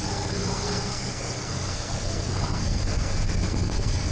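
Sightseeing boat's motor running steadily with a low drone, heard from inside the passenger cabin while under way.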